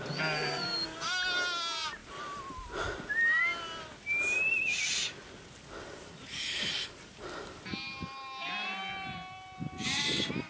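Large flock of sheep bleating, many wavering calls overlapping one after another, with a few short hissing sounds in between.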